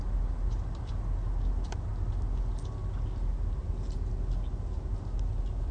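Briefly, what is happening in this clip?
Steady low rumble of a passing inland motor barge's diesel engine, with scattered light ticks over it.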